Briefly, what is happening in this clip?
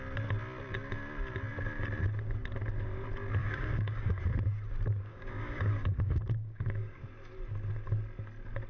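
Yamaha DT175 two-stroke dirt bike engine running under way, its revs rising and falling repeatedly as the rider opens and closes the throttle, over a steady low rumble.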